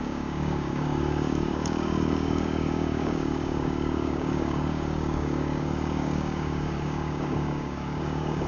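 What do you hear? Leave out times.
ATV engine running steadily at an even pitch while riding, with light clatter from the machine.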